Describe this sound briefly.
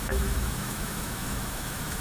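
Short, high-pitched squeaks of plastic parts and string rubbing as a Robotis OLLO plastic crane's string-and-pulley hoist is worked by hand.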